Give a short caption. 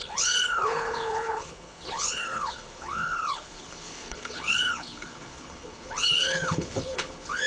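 Young kittens mewing.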